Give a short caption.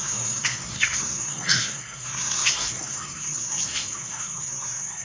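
Steady high-pitched insect drone.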